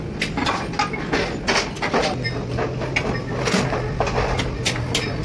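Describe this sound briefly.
Scattered light metallic clicks and taps as main bearing shells are handled and pressed into the saddles of a Nissan Bedford diesel engine block.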